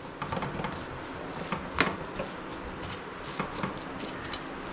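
Light scraping and small taps of a perforated metal spoon turning cooked biriyani rice in a metal pot, over a faint steady hiss.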